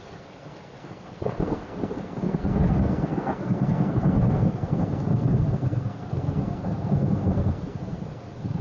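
A thunderstorm with rain and a long rumble of thunder that swells about a second in and dies away near the end.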